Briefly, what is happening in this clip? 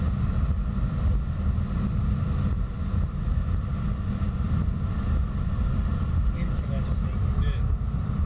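Car cabin noise while driving: a steady low rumble of tyres and engine.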